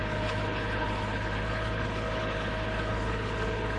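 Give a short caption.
Small tractor's engine running steadily under load as it drags a chained log, with a steady whine over the engine note.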